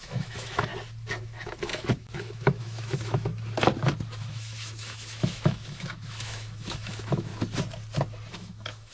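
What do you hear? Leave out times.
Hard plastic engine air filter housing being handled and fitted back over the engine: an irregular run of clicks, knocks and scraping of plastic on plastic.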